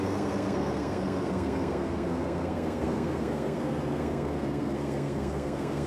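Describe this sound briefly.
Lockheed C-130J Super Hercules turboprop engines running steadily as the aircraft taxis.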